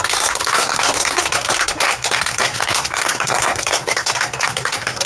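A small crowd applauding: many hands clapping fast and unevenly.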